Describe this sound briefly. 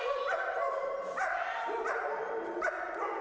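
Many dogs barking and yelping over one another without a break, with whining cries that glide up and down in pitch.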